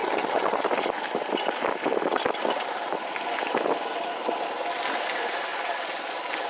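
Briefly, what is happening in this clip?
Motorcycle engine running while riding.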